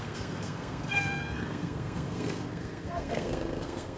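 Street background noise with a short, steady, high-pitched tone about a second in, lasting about half a second, and a faint distant voice near the end.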